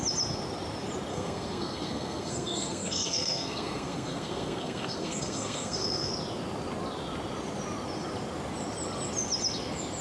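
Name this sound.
songbird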